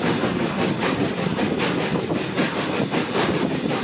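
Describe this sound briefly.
Steam-hauled heritage train running, heard from an open carriage window.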